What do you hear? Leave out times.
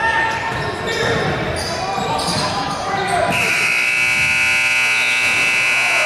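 Basketball bouncing and voices echoing in a gymnasium.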